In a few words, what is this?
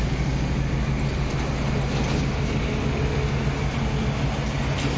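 diesel locomotive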